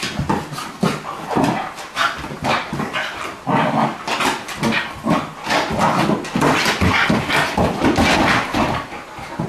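Two dogs, a Cairn Terrier and a flat-coated retriever, play-fighting: a dense, irregular run of short growls and whines mixed with scuffling on the wooden floor, loudest about seven to eight seconds in.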